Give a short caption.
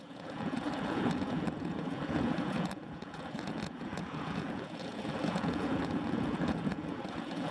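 Ride noise of a road bicycle at about 20 mph: wind rushing over the bike-mounted camera's microphone, together with tyre noise on asphalt, swelling and fading irregularly.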